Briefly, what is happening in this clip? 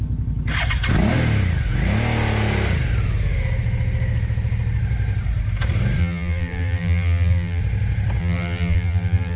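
Suzuki V-Strom 650's V-twin engine pulling at low speed.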